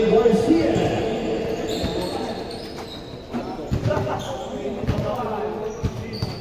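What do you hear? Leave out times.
A basketball bouncing on a hard court in a large hall during play, with many short knocks from dribbles and footfalls, under the players' indistinct shouts and calls.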